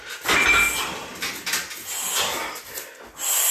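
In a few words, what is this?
punching bag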